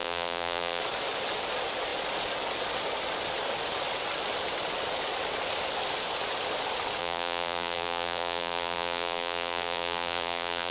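Breaded croquetas deep-frying in a pan of hot oil: a steady, even sizzle.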